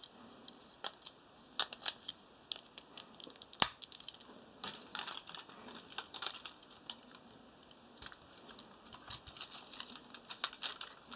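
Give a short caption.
Plastic parts of a Bandai DX Deka Wing Robo toy being handled and transformed: irregular clicks, snaps and rattles as pieces are moved and locked into place.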